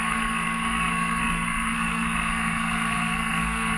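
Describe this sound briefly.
Suzuki GSR600's inline-four engine running steadily at cruising revs, heard from the bike itself over a rush of wind and road noise.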